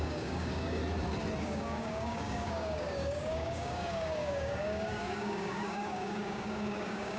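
A siren wailing, its pitch rising and falling about every one and a half seconds, stopping about four and a half seconds in, over the steady din of several chainsaws running.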